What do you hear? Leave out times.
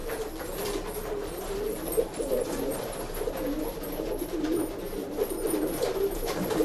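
Domestic pigeons cooing, several birds at once in an unbroken run of wavering coos.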